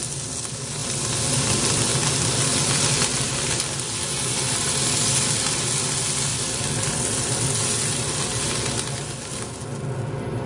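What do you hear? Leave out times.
Slices of beef chuck flap sizzling as they sear in a hot nonstick frying pan.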